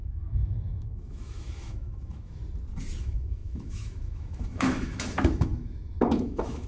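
A katana swishing through the air in a series of cuts, the two strongest swishes a little past halfway and near the end, with the rustle of the swordsman's gi and hakama. A steady low hum runs underneath.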